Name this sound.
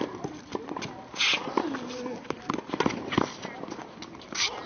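tennis ball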